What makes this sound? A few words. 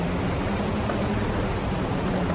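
truck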